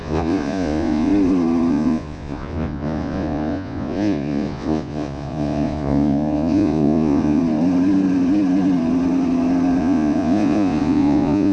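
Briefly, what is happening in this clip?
Enduro dirt bike engine under load on a rough off-road track, revving up and down over and over as the throttle is opened and closed.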